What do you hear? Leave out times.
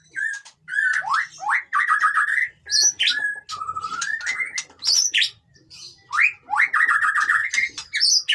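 White-rumped shama (murai batu) singing loud, varied phrases of whistles, chatters and fast rattling notes, with short breaks between phrases.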